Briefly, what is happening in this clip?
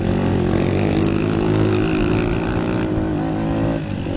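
Small moped engine running hard under racing load, heard from on board. Its pitch climbs and drops again and again as the rider accelerates, changes gear and backs off for corners.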